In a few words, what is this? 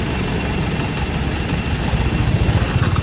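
background rumble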